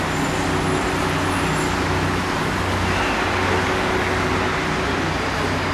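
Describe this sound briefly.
Steady road traffic noise with a continuous low engine hum, slowly getting a little quieter.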